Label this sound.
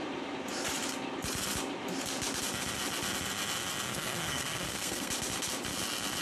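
welder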